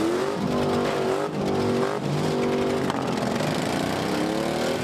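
Demolition derby pickup truck engines revving hard: the pitch climbs in the first second and holds high with a couple of brief dips, then climbs again about four seconds in. A short sharp knock about three seconds in.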